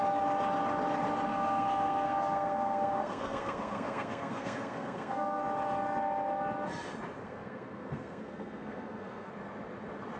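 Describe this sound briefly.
Train running at speed with a steady rumble of wheels on rail, while the hauling WDM3A diesel locomotive's multi-tone air horn sounds two pairs of blasts.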